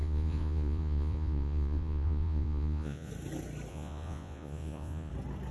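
Road and engine noise inside a moving car's cabin, a steady low rumble. About two and a half seconds in, it cuts off abruptly to a quieter, hissier outdoor ambience.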